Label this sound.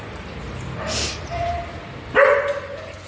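dog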